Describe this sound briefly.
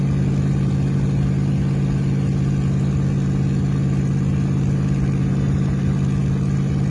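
A rat rod's engine and exhaust drone steadily at a constant highway cruise, heard from inside the cab. The pitch holds even throughout, with no revving or gear changes.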